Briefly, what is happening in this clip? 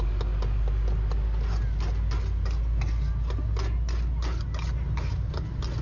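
Metal spoon scraping and clinking against a small wok as corn kernels are stir-fried, a rapid run of quick metallic strikes. A low steady rumble of motorbike traffic runs underneath.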